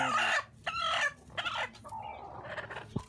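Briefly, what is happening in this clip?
Broody hens clucking as a hand reaches under them on their eggs.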